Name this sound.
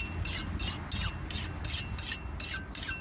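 knife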